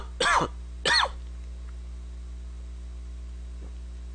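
A man coughing three times in quick succession, each cough falling in pitch, then only a steady low electrical hum. He is unwell.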